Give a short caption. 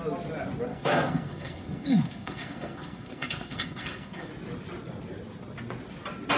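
Metal weight plates and barbell clanking, a few sharp knocks.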